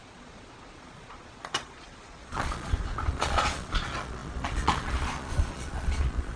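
Handling a small paperboard gift box: a single click about one and a half seconds in, then, from about two and a half seconds in, irregular rustling, scraping and clicks with low bumps as the box is opened and a diffuser bottle is slid out of it.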